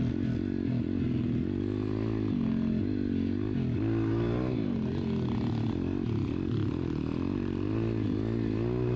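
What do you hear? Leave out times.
SSR pit bike single-cylinder four-stroke engines revving up and down again and again while riding, over a steadier low engine note.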